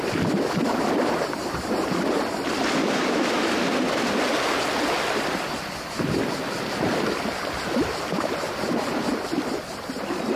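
Sea waves washing on a shore, a steady rush with uneven surges.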